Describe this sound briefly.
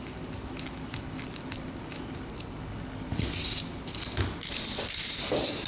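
Small mechanical sounds of a fingerboard being handled.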